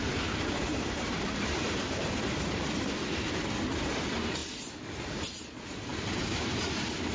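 Freight train tank cars rolling past close by, steel wheels running on the rails in a continuous rumble that dips briefly about five seconds in.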